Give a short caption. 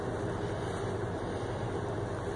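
Tow truck engine running steadily with a constant low hum, muffled through a phone carried in a shirt pocket.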